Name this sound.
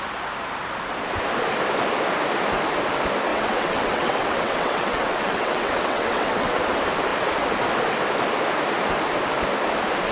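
river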